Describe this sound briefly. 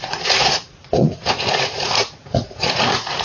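Clear plastic marshmallow bag crinkling in irregular bursts as hands rummage in it and pull large marshmallows out.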